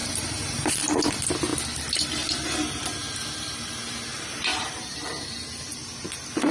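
A metal slotted spoon knocks and scrapes against a wok a few times as fried potato bondas are lifted out, over a faint, steady sizzle of hot frying oil.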